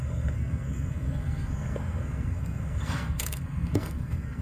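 Steady low background rumble, with a few light clicks and taps about three and four seconds in.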